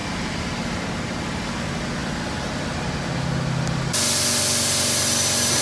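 Cab interior of a Ford pickup with a tuned 6.4-litre turbo-diesel V8 under way: steady engine and road drone, swelling a little just before it cuts off. About three and a half seconds in it changes abruptly to a steady outdoor hiss with a low, even hum under it.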